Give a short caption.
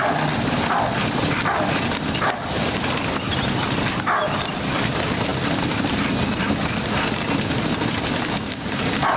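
Dog treadmill running steadily under a trotting bulldog, a constant mechanical rumble with light clicking. Short dog yelps come in several brief clusters over it.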